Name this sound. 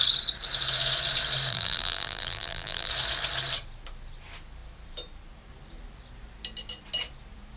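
electric drill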